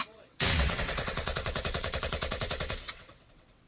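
A long burst of rapid automatic gunfire, about ten shots a second, starting just over half a second in and cutting off after about two and a half seconds.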